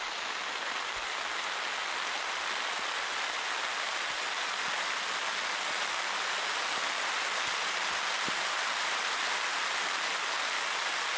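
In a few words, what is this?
rain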